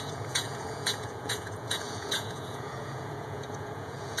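Aerosol can of DeoxIT contact cleaner spraying through its extension straw in short, quick spurts, about two or three a second, pausing in the middle and starting again near the end. A low steady hum lies under it.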